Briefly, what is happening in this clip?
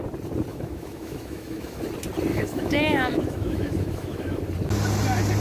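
Pontoon boat under way: wind and water rumble.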